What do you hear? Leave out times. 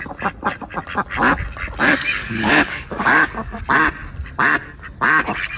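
A flock of domestic ducks quacking.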